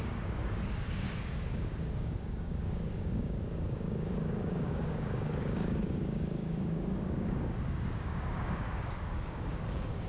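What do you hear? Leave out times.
Steady motorbike riding noise: the low drone of engine and tyres with wind rushing over the microphone, swelling briefly a few times.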